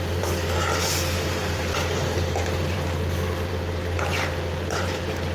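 Metal spoon stirring tinda (apple gourd) pieces and masala in a metal karahi: soft scraping with a few sharp clinks of the spoon against the pan, over the food sizzling and a steady low hum.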